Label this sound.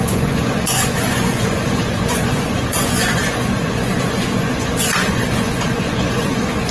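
frying pan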